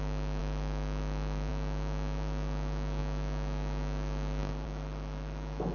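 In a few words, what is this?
mains hum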